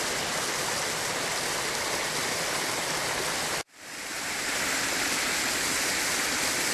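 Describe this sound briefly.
Shallow woodland stream cascading down a series of mossy rock steps: a steady rush of running water.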